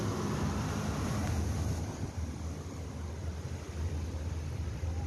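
Minibus engine running as it drives slowly through flowing floodwater, with water splashing and rushing around its wheels.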